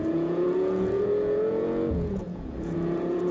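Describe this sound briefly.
Lamborghini Gallardo's V10 engine heard from inside the cabin, accelerating through the gears.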